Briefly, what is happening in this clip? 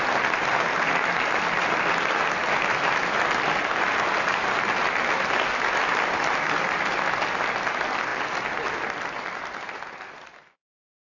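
An audience applauding steadily. The applause fades slightly.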